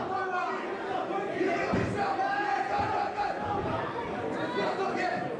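A small fight crowd shouting and calling out over one another, with several voices overlapping throughout and a single dull thump about one and a half seconds in.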